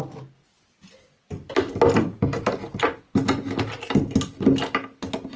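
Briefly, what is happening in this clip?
A wooden board set down with a knock.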